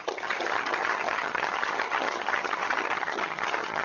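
Audience applauding: dense, steady clapping from a lecture-hall audience.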